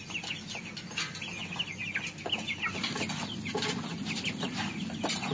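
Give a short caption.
A flock of young chickens clucking and cheeping, with many short pecking clicks and some wing flapping as they feed at a hanging feeder.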